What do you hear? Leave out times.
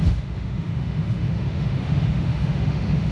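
Embraer 175 regional jet's engines at takeoff power, heard inside the cabin, with a heavy steady rumble from the takeoff roll.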